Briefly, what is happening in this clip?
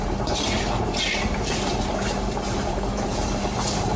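Fish-curry masala bubbling at a steady boil in a clay pot, with a few brief soft sounds of small fish being handled and added.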